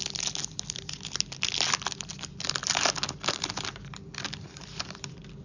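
Foil wrapper of a trading-card pack torn open and crinkled by hand, dense crackling for about four seconds, then quieter as the cards are slid out.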